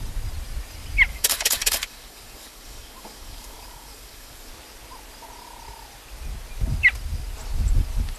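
Cheetah chirping: two short, high, bird-like chirps about six seconds apart. A quick rattle of sharp clicks follows the first chirp, and bursts of low rumble are the loudest sound near the start and near the end.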